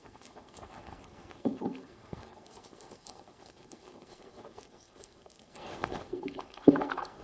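Brass wire brush scrubbing a small metal brake-lever part, a faint scratchy rasp, with wet splashes and drips as the brush is wetted in a bucket of soapy water. The loudest splash comes about six and a half seconds in.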